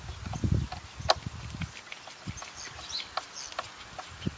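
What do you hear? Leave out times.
Plastic air filter housing lid on a Citroën DS3 being refitted and its screws tightened with a ratchet: scattered small clicks and knocks of tool and plastic, with three spells of duller, low handling bumps.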